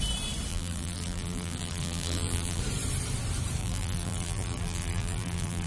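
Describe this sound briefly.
Steady street traffic noise with a low rumble and a hiss, broken by a few short high tones.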